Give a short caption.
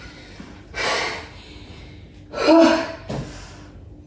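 A woman breathing hard and gasping from heavy exertion, out of breath.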